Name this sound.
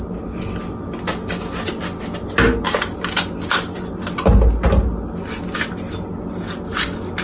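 garlic peeling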